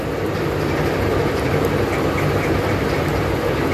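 A steady background hum with a low drone, even throughout, and no distinct events.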